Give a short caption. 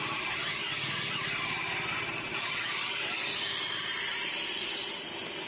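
Steel hedge-shear blade ground against a motor-driven sharpening wheel (saan): a steady, hissing grind over the running wheel, sharpening the blade's cutting edge.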